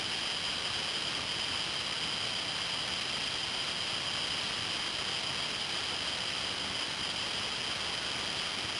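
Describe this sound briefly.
Steady, loud rushing wind and road noise over a camera mounted low on a Kawasaki ZR-7S motorcycle riding at road speed, with a few steady high-pitched whistling tones on top and the engine note buried in the rush.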